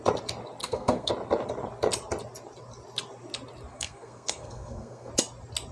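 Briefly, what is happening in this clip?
Mouth sounds of a person eating mango: irregular wet smacks and chewing clicks as he bites and sucks the flesh off the fruit.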